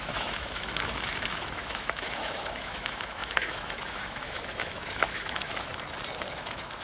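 Bicycle tyres rolling over a packed-snow, icy path, a steady crunching crackle with two sharper clicks, about three and five seconds in.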